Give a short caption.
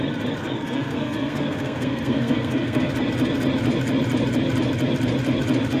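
1985 Menn GW52 flat-die thread rolling machine running with no workpieces fed.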